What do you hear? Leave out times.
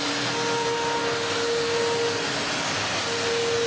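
Steady, loud rushing noise of a running motor-driven machine.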